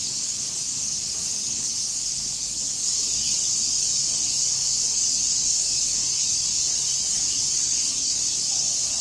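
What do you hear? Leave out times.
Steady chorus of cicadas, a high, unbroken shrill hiss that holds an even level throughout.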